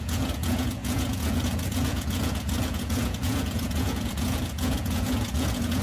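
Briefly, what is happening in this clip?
A 410-cubic-inch Gaerte V8 sprint car engine running at idle through its exhaust headers during a pre-race engine check, its firing rapid and steady.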